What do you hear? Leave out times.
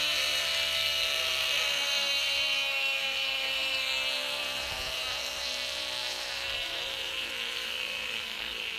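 Homemade mini air raid siren built from a VCR head drum, rim-driven by a motor, sounding a shrill wail.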